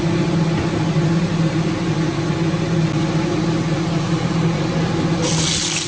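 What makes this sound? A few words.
frying onions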